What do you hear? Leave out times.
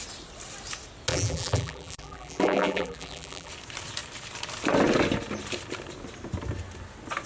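Pot of water boiling hard, with lemongrass, limes and chillies in it.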